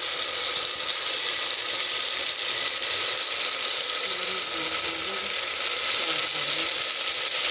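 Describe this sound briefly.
Tomato-onion masala sizzling in an aluminium pot.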